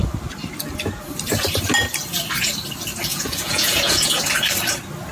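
A sharp ringing clink of a glass or dish about two seconds in, then water running into a container for a few seconds.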